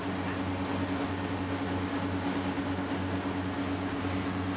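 Tour boat's motor running steadily at cruising speed, a constant low drone, with an even rushing noise of wind and water from the boat underway.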